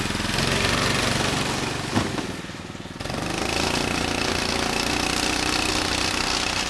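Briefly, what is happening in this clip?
Small single-cylinder 6.5 hp clone engine driving a homemade tracked sled, running hard.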